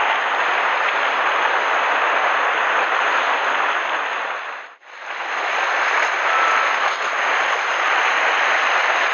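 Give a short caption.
Sea surf washing against the rocks of the shore, a steady rushing hiss with a few small clicks.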